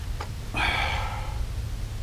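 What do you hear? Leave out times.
Spinning reel being wound in on a fishing rod: light, irregular ticking and clicking from the reel mechanism, with a few short hisses.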